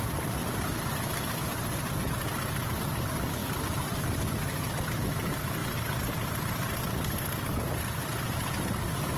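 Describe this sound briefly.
Diesel locomotive's engine running steadily under power as it hauls the train, heard from an open coach window with the steady noise of the moving train.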